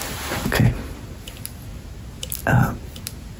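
A few faint, soft clicks scattered through the middle of a quiet stretch, between two short spoken words.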